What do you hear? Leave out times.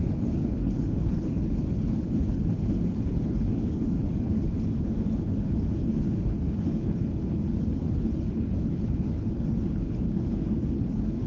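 Boeing 737-800 landing, heard from inside the cabin: steady engine and airflow noise.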